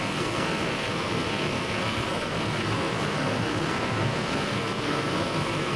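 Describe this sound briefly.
Light aircraft's engine and propeller droning steadily inside the cabin: a loud, even roar with a constant deep hum underneath.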